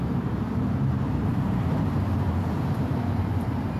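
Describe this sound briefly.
Street traffic: cars driving through an intersection.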